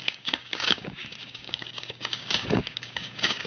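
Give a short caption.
Plastic blister packaging and its cardboard backing crinkling and tearing, an irregular run of crackles as a trading-card blister pack is pulled open by hand.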